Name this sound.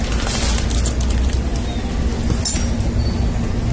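metal clatter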